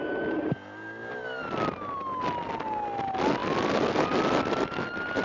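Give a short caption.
Police siren wailing, its pitch slowly rising and falling through about two cycles, over a steady rush of road and wind noise.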